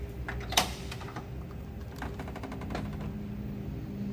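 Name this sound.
car door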